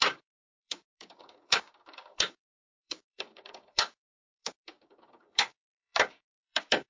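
Small magnetic balls snapping into place on a magnet-ball build: a dozen or so sharp clicks at irregular intervals. Between them are three short spells of soft rattling as loose balls shift against each other.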